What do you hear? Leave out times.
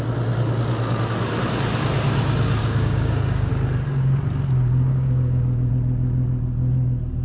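Camper van's engine running steadily with a low hum that shifts in level a few times.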